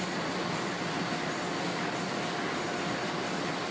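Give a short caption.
Automatic pocket envelope making machine running steadily: a continuous, even mechanical noise with a few faint high steady tones in it.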